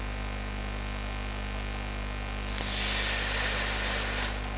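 Steady electrical mains hum with a faint hiss underneath. About three seconds in, a soft higher hiss rises and stops about a second and a half later.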